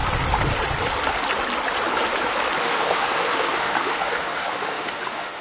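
Running water, a steady splashing hiss like a water feature pouring into a pool, fading out near the end; a low rumble under it dies away about half a second in.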